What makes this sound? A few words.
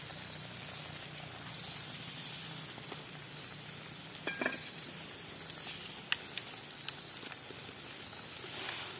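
insect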